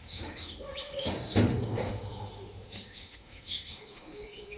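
Small birds chirping, many short high calls scattered and overlapping.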